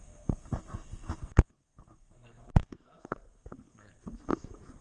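Plastic connectors and wires of an engine wiring harness clicking and rattling as they are handled on a concrete floor, with two sharper knocks about one and a half and two and a half seconds in. Faint low voices in the background.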